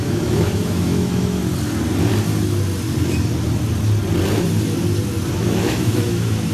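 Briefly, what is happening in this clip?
Several 500cc single-cylinder speedway motorcycles revving at the starting gate.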